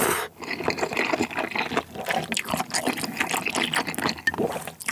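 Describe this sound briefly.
Close-miked eating: wet chewing clicks.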